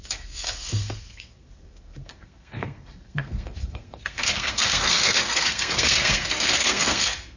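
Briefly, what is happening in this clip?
Liquid pouring into an aluminium-foil tray over a rusty hand saw blade.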